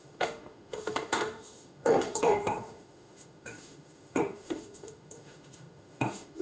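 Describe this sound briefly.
Stainless steel stand-mixer bowl clanking and knocking as it is lifted off the mixer base and tipped, with dough scraped out of it by hand.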